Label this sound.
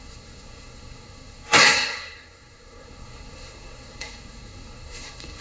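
chute block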